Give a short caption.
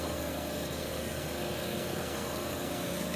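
Refrigeration compressors running in a machine room: a steady mechanical hum with a few constant tones.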